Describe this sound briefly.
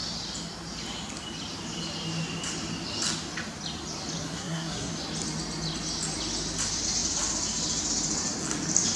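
Outdoor background: faint high chirping with a few short clicks over a steady low hum.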